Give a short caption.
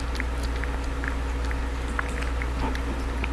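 Tortoiseshell cat chewing wet food from a paper bowl: quick, irregular small clicks. A steady low hum runs underneath.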